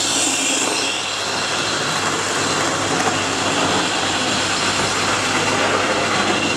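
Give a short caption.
Hornby Dublo 0-6-0 tank locomotive running on metal model railway track with coaches behind: the small electric motor whirs and the wheels rattle on the rails.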